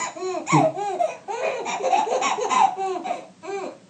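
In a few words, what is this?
baby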